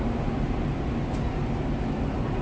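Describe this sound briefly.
Steady low drone of a large cargo ship's engine underway, mixed with the even rush of water and air along the hull and wake.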